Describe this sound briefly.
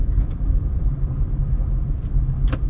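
Steady low rumble of a car driving slowly, heard from inside the cabin.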